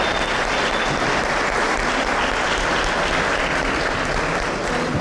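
Audience applauding, a steady patter of many hands clapping that fades a little near the end.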